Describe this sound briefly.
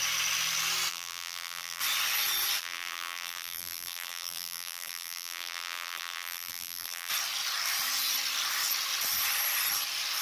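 Angle grinder with a sanding disc running steadily against a wooden stick, grinding its corners round. It gives a loud, even hiss with a high whine over it.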